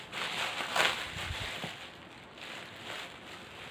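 Plastic courier mailer bag crinkling and rustling as hands open it and pull a boxed item out. The rustling comes in bursts, loudest about a second in and again around three seconds in.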